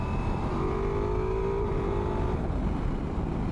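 Ducati Multistrada V4S's V4 engine under way, its note climbing slowly for a couple of seconds, then dropping away about two seconds in. Heavy wind and road rush run underneath.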